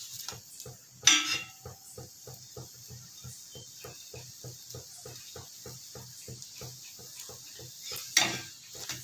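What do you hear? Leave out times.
Egg-dipped bread sizzling in oil on a flat metal griddle, with a steel spatula scraping and knocking against the pan as the slice is moved and flipped.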